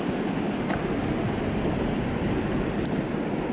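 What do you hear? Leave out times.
Steady rush of water pouring over a low dam and churning in the pool below.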